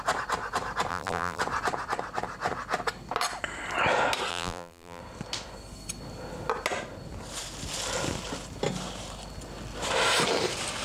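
Chef's knife chopping dill on a cutting board in quick, even strokes, about five a second, stopping about three seconds in. Then a brief scrape as the chopped herb is pushed off the board, a few single knocks, and a paper towel rustling as it is unwrapped from parsley.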